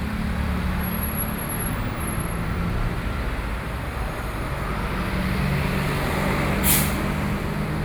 Chiayi Bus Stop - Commuting time street
Commuting time street, Sony PCM D50 + Soundman OKM II
Xi District, Chiayi City, Taiwan, 26 July 2013, 17:36